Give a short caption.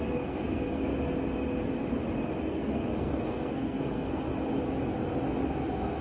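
Interior running noise of a Taipei Metro C321 train with GTO-VVVF traction.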